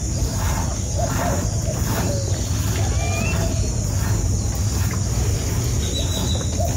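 A steady high-pitched insect drone over a low rumble, with a short rising bird chirp about two and a half seconds in.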